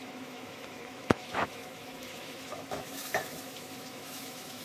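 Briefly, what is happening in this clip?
Chopped onions frying in fat in a stainless steel saucepan, with a steady sizzle while a wooden spoon stirs them.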